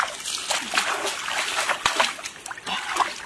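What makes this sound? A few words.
water splashing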